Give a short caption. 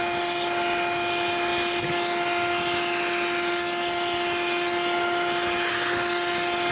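Black & Decker PD1200AV car vacuum cleaner running steadily with a constant whine while its brush nozzle sucks over a rubber floor mat. Small stones rattle now and then as they fly through the hose.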